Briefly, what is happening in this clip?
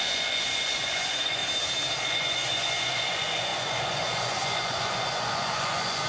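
Boeing 727-200's three Pratt & Whitney JT8D turbofans at takeoff power: a loud high whine over a rumble as the jet begins its takeoff roll.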